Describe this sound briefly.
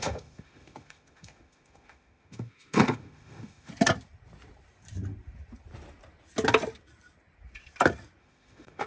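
A run of irregular knocks and clatters, about a dozen.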